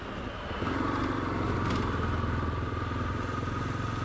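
Yamaha XTZ 250's single-cylinder four-stroke engine running under way, heard from the rider's position. It gets louder about a second in, with a faint steady whine over the engine note.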